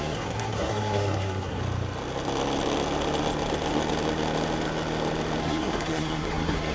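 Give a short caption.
Motor scooter engine running steadily while riding, its pitch drifting gently with the throttle over road and wind noise.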